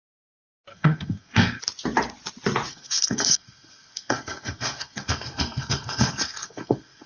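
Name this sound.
cat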